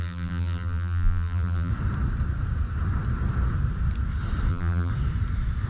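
Aerosol spray can hissing as silver paint is sprayed onto a concrete wall, in spells, over a steady low rumble.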